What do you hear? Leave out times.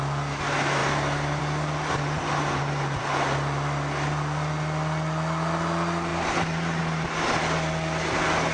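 Car engine driving at moderate speed along a winding road, heard from the car itself over steady road and wind noise.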